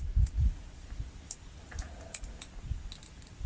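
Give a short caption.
Handling noise of fingers twisting and working a stranded earth wire.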